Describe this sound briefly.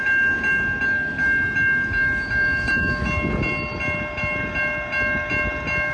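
Freight train cars rolling past, wheels clacking rhythmically over rail joints.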